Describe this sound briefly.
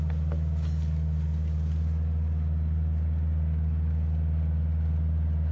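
Kioti DK40se tractor's diesel engine running at steady revs, a deep even hum.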